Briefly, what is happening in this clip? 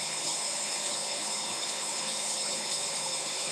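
Steady mechanical hum of dairy milking-parlour machinery, an even drone with several steady tones over a hiss that holds unchanged throughout.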